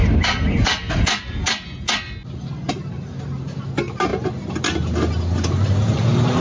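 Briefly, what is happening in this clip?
Rolled thin steel sheet for a truck silencer shell knocking and clanking as its seam is worked, with a dozen or so sharp metallic taps at irregular spacing.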